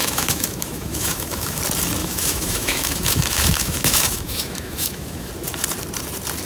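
Celery plants being picked by hand: leaves and stems rustling and tearing, with a few sharp snaps.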